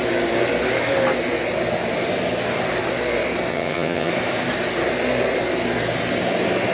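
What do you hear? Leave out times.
Bissell PowerClean Slim Pet corded stick vacuum running over carpet: a steady motor hum with a high whine.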